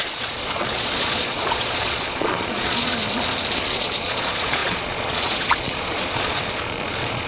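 A hooked steelhead thrashes and splashes at the water's surface once, right at the start, followed by a steady high hiss of water.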